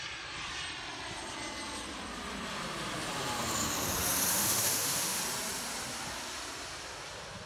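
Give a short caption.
Gulfstream G550's twin Rolls-Royce BR710 turbofans on landing approach.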